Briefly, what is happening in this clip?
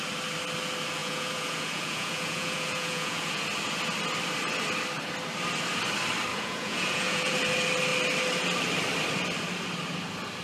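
Steady city street noise of vehicle engines idling and running.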